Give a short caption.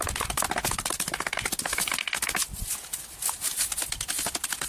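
Dry reed stems rustling and crackling as they are packed by hand into a wooden frame and pressed down with a wooden board.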